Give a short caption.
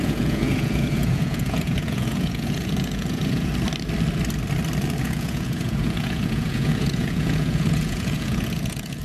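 Many motorcycle engines running together, a pack of sports bikes and cruisers idling and moving off slowly as a group.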